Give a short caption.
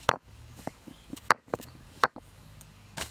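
Irregular sharp knocks, stone striking stone, as rocks are set down and stacked on one another, about a dozen over the span.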